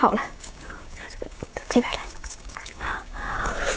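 Wet, sticky clicks and smacks of a glazed braised lamb rib being handled in plastic gloves and lifted to the mouth, with a short high hum from the eater right at the start and a biting click at the end.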